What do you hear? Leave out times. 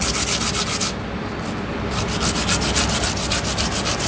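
A peeled white root rubbed quickly back and forth on a flat stainless-steel grater.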